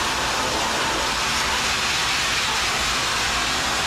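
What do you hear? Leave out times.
Dog grooming dryer running, a loud, steady rush of blown air.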